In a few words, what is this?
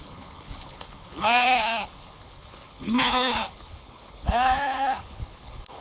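sheep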